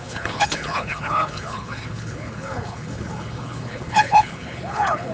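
Spectators chattering and calling out, many voices overlapping, with two short horn toots close together about four seconds in.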